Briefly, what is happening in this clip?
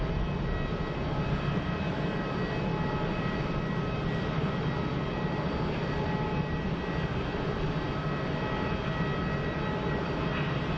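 Boeing 777-200's twin jet engines at low taxi power as the airliner taxis: a steady rumble with a constant high whine over it.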